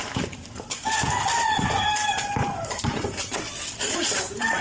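A basketball being dribbled on an outdoor concrete court, with sharp bounces roughly every half second. A rooster crows in the background, one long call starting about a second in and another beginning near the end.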